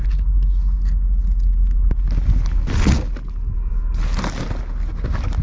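Handling sounds: a screw cap put on a plastic water bottle and rustling of a fabric bag as things are packed into it, with two louder rustles about three and four and a half seconds in, over a steady low rumble.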